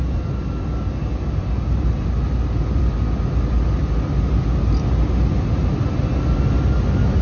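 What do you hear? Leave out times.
IAE V2500-series turbofans of an Airbus A319, heard from the cabin in the climb.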